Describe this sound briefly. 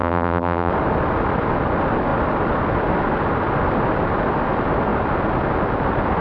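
Volantex Ranger FPV plane in cruising flight, heard from its onboard camera: a loud, steady rush of wind and pusher-propeller noise with a faint, even electric-motor whine underneath.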